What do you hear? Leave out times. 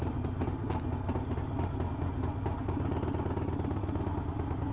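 Harley-Davidson Sportster Forty-Eight's air-cooled V-twin running under way, a steady low engine drone.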